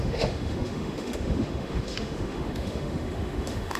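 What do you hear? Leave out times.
Outdoor ambience: a steady low rumble with scattered light clicks and scrapes of plastic cutlery against a foam noodle bowl.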